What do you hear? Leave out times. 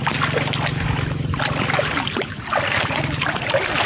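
Footsteps wading through shallow floodwater, with irregular small splashes and sloshes as feet lift and drop in the water.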